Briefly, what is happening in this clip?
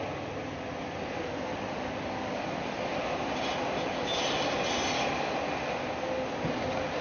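Cat 336 Next Generation hydraulic excavator working: its diesel engine and hydraulics run steadily with a constant whine, while its steel tracks squeal and clank as it travels and its demolition grab crunches and scrapes through rubble in several clattering stretches.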